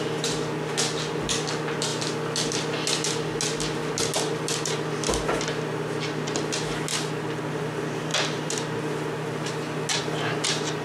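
Microwave oven running with a steady hum while heating a bar of Ivory soap, with many soft irregular clicks and crackles over it.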